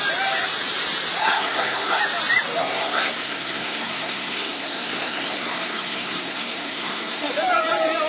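River rapids: whitewater rushing over rocks, a steady, unbroken rush of water.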